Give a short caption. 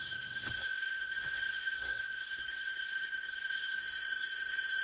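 Cicadas droning.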